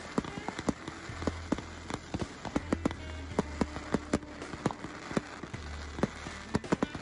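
A fireworks display: aerial shells going off in a fast, uneven series of bangs and crackling pops, several a second.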